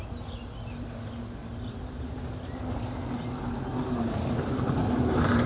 i stopped to record a creaking tree just above the riverside path, but the recording was quickly dominated by a jetskier flying back and forth and back and forth under the nearby bridge
Maribor, Slovenia